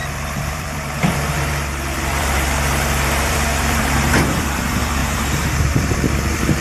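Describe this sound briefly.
Diesel engines of a tilt-bed tow truck and a Bobcat S175 skid-steer loader running steadily near idle while the loader is moved on the truck's tilting steel bed.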